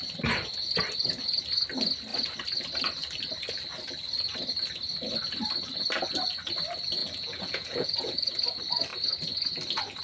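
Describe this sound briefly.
Crickets chirping in a steady, pulsing high trill, over piglets snuffling and chewing at a feed bowl. A few sharp knocks stand out.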